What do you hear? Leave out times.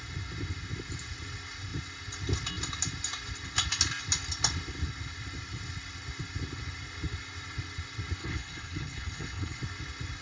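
Low, uneven rumbling background noise on a microphone.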